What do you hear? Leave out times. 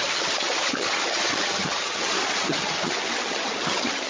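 Horses wading through a shallow, flowing creek: water splashing around their legs over the steady rush of the stream, with many scattered sharp splashes.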